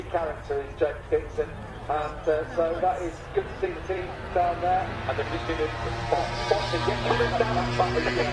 Silverstone Circuit, Towcester, UK - british motorcycle grand prix ... 2021
moto grand prix free practice one ... maggotts ... dpa 4060s to MixPre3 ...